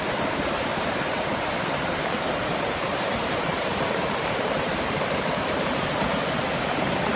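Shallow stream cascading over rock slabs and boulders in a steady, unbroken rush of water.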